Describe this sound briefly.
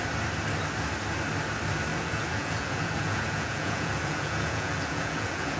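Steady low hum and rush of air from the room's air-handling equipment.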